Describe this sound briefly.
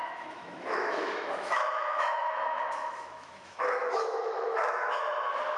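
Several dogs barking and yipping almost without a break during rough play, the barks echoing in a room with hard walls and floor.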